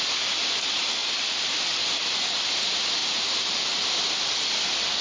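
Heavy rain pouring down steadily: a dense, even hiss with no let-up.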